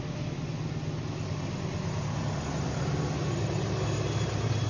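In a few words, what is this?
passenger train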